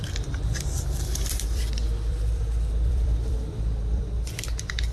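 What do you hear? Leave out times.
Clear plastic comic-book sleeve crinkling and crackling as it is handled, in two bouts.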